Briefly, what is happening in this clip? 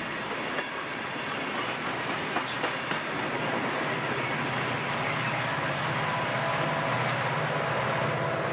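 Southern Pacific diesel locomotives hauling a freight train past, the engines droning steadily over wheels clicking on the rail joints.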